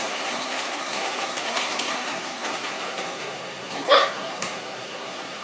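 Crinkly plastic cat-treat bag being handled and shaken, making a dense crackling rustle for about three seconds. About three and a half seconds in comes one short, rising meow from a cat.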